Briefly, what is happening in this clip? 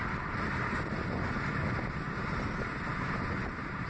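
Steady rush of wind and road noise inside a moving car, with wind from an open window buffeting the microphone.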